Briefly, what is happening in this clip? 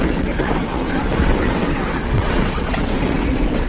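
Steady rushing noise of a fast mountain-bike descent: wind on the chest-mounted camera and the Yamaha Moro 07's tyres rolling over a dirt trail.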